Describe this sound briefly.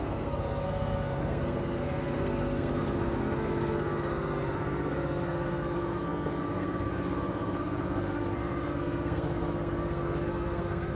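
A motor or engine running at a steady, even speed.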